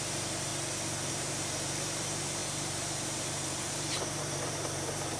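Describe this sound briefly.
Steady low machine hum under an even hiss.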